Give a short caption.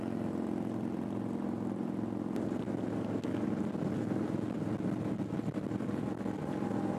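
Harley-Davidson Electra Glide Standard's Milwaukee-Eight V-twin engine running steadily at highway cruising speed, heard from on the bike.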